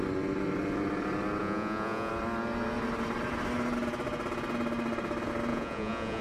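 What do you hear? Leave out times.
Two-stroke single-cylinder engine of a Kawasaki Ninja 150 motorcycle running through an aftermarket Aitech exhaust while being ridden.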